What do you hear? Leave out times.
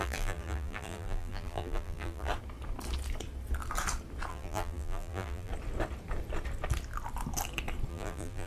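Close-miked eating sounds: chewing and biting with crunches, many small sharp mouth clicks, as rice and curry are eaten by hand.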